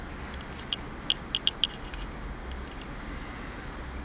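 A few light, sharp clicks, about six in the first two seconds, over a low steady hum, followed by a faint thin high tone lasting a little over a second.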